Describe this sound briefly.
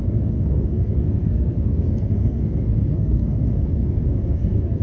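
Steady low rumble of engine and airflow noise inside the cabin of an Airbus A320neo climbing after takeoff, heard from a window seat over the wing.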